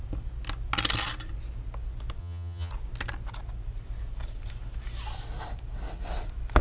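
A 14-inch laptop LCD panel being handled and lifted out of its display lid: scattered light clicks and taps of the panel and gloved hands against the lid frame, with a short scraping rustle about half a second in and a sharper click near the end.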